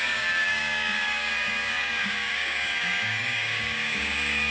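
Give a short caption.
DeWalt cordless drill motor running continuously with the trigger held, a steady whine in a test run after reassembly.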